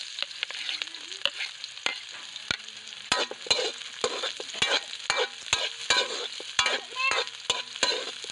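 Garlic, onions and ginger sizzling in hot oil in a steel wok, with a metal spatula stirring them and clacking and scraping against the pan in quick irregular knocks.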